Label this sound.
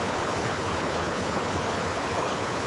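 river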